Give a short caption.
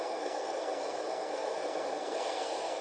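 Radio-controlled 12-wheel dump truck running with a steady mechanical whir while its hydraulic ram tips the gravel-loaded bed.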